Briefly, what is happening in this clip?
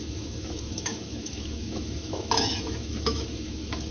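Odading dough pieces deep-frying in hot oil in a metal pan, a steady sizzle, with a few sharp clicks of metal tongs against the pan as the pieces are turned.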